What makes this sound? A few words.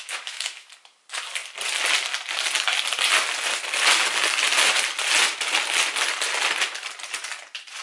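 plastic bag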